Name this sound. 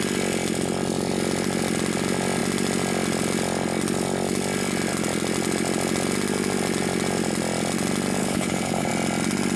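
chainsaw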